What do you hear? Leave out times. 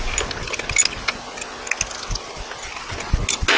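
Light metallic clicks and taps of tooling being handled at a milling machine's drill chuck.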